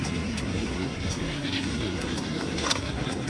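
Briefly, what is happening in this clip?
Skateboard wheels rolling steadily on a hard court surface, a continuous low rumble, with a French bulldog panting on the board and a few light clicks.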